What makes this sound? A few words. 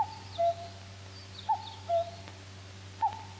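bird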